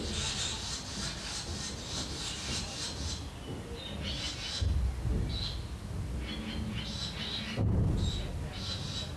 Fahrenwalde, Deutschland - Broellin - Swallows in the cellar
[Hi-MD-recorder Sony MZ-NH900, Beyerdynamic MCE 82]